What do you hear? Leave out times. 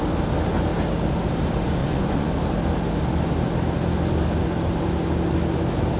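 City bus driving, its engine hum and road noise heard from inside the passenger cabin as a steady drone.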